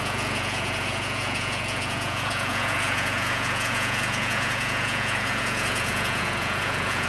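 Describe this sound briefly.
Wheel Horse 520-H garden tractor's single-cylinder Kohler Magnum 12 engine running steadily while it drives a single-stage snowthrower, with the hiss of snow being thrown from the chute.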